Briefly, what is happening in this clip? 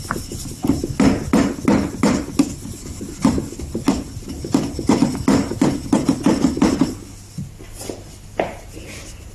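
The flat back of a steel chisel rubbed back and forth on a fine 10,000-grit waterstone covered in nagura slurry, lapping the back toward a mirror polish.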